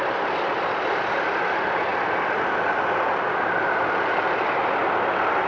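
Steady jet noise from an Airbus A350-900's Rolls-Royce Trent XWB turbofans at takeoff power as the airliner climbs away. A faint whine comes through about halfway.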